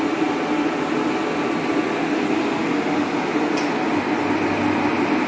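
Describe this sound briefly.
Steady whirring hum of a running fan.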